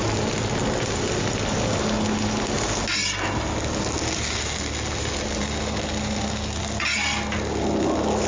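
Steak fajita filling of beef, peppers and onions sizzling steadily on a hot Camp Chef flat-top griddle, with a metal spatula scraping across the steel twice, a few seconds apart.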